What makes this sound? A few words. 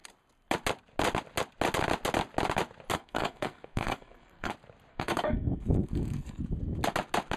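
rifle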